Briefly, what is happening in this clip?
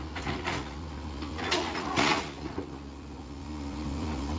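Komatsu hydraulic excavator's diesel engine running steadily under digging load, with repeated short clanks and knocks from the bucket and arm working in water, mud and rock.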